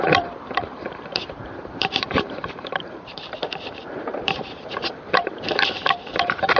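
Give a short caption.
Mountain bike rattling over a bumpy singletrack.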